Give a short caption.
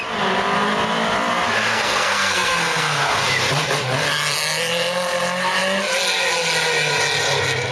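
Rally cars' engines running at high revs as they pass at speed, the note rising and falling through gear changes.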